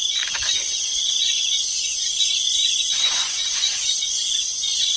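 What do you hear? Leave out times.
Steady high-pitched insect chorus at dawn.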